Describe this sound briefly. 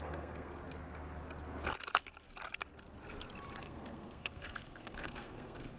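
A tricopter's electric motors and propellers hum steadily.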